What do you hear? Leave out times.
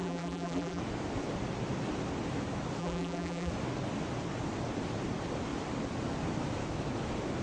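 River rapids spilling in a short white-water cascade between boulders: a steady, unbroken rush of water.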